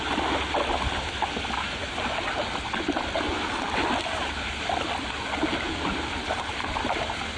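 Trout feeding at the pond surface after food is thrown: many small, irregular splashes and slurps, over a steady low hum.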